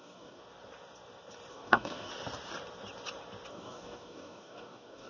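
Playing cards being handled on a cloth playmat: a sharp tap about one and a half seconds in, then a few lighter clicks and rustles.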